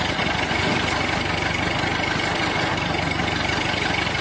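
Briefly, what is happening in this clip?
Steady engine running at idle, a continuous rattly mechanical drone that keeps the same pace throughout.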